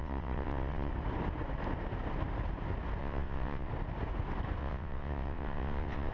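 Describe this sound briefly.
1984 Honda XL600R's single-cylinder four-stroke engine running at a steady cruise, mixed with wind rush on the chest-mounted camera.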